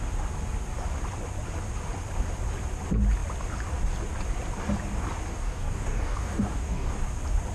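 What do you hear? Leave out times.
Sailboat moving under sail: a quiet, steady low rumble of water along the hull, with a few short knocks.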